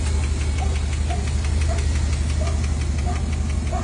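1970 Dodge D300 pickup's engine, believed to be a 318 V8, idling steadily.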